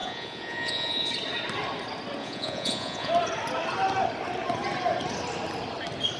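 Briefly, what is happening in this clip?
Basketball game play on a hardwood gym court: the ball bouncing, short high squeaks, and players' and spectators' voices echoing through the hall.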